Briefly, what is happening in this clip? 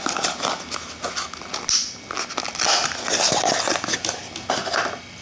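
Crinkling packaging and small plastic clicks as a roll of 35mm film is unpacked for loading.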